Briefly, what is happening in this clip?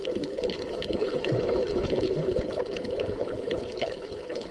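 Underwater sound picked up by a camera held below the surface while snorkelling on a coral reef.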